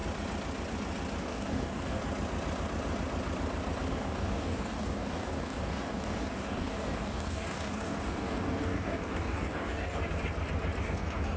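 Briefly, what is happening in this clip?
Engine idling steadily with a fast, low throb, running a hydraulic firewood splitter.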